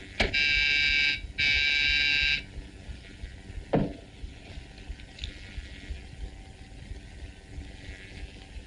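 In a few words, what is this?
buzzer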